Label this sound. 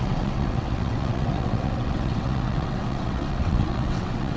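garbage truck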